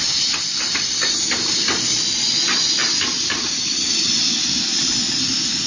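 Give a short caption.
Coal-fired live-steam locomotive hissing loudly and steadily with escaping steam.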